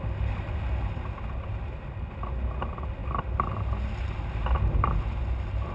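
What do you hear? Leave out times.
Airflow rumbling over the microphone of a camera mounted on a hang glider in flight: a steady low wind rumble, with brief faint knocks or rattles now and then.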